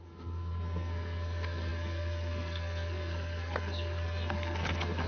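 Newly hatched coturnix quail chicks peeping: scattered short, high chirps that fall in pitch, over a steady low hum, with a couple of clicks.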